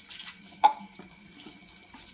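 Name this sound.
spatula in pan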